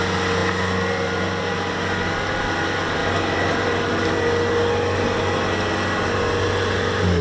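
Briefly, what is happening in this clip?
Kubota DC-70 combine harvester's diesel engine running steadily under the rattle of the machine.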